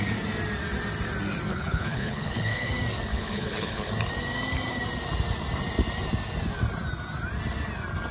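Engines of a large radio-controlled model airliner whining as it taxis, the high whine wavering gently up and down in pitch. A rough low rumble of wind on the microphone lies under it.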